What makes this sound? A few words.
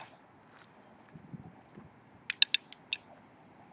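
drumsticks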